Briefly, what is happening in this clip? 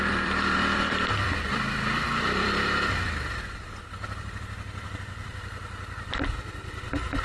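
Polaris Sportsman 850 ATV's parallel-twin engine running while it pushes snow with a front plow, the revs rising and falling again and again and dropping low in a couple of quieter stretches.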